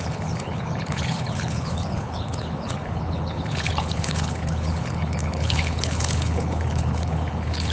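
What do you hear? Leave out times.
A house sparrow bathing in a stone birdbath.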